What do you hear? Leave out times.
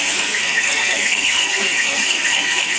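Sawmill band saw ripping a log lengthwise: a steady, loud, high-pitched sound of the blade cutting through the wood.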